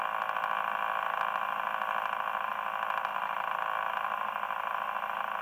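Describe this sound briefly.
Motorboat engine running steadily with the boat under way, an unbroken even hum with no change in pitch.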